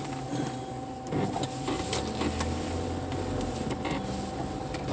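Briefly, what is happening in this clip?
Low, steady car-cabin rumble with a faint constant hum and occasional small clicks and knocks.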